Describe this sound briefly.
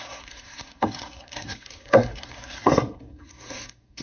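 Tissue paper rustling and crinkling in irregular bursts as it is handled, laid on and pressed down by hand, with a few sharp knocks.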